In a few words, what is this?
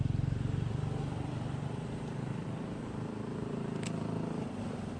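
motor vehicle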